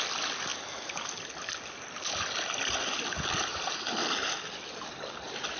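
Shallow seawater sloshing and lapping around wading legs, with a few small splashes and sharp clicks.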